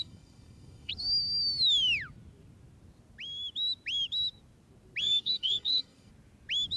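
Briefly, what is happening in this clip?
Shepherd's whistle blown by a sheepdog handler, giving commands to a working border collie: short rising-and-falling notes, mostly in quick groups of two to four, with a few longer notes that slide down in pitch.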